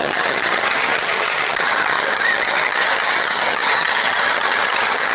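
Spectators clapping in a steady rhythm, about three claps a second, over a constant background hubbub.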